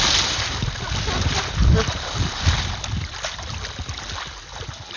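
Water splashing as a man runs and wades into a lake, with the microphone carried along in his raised hand. Irregular low thumps and wind on the microphone run under it, and the splashing dies down toward the end as he slows to a walk.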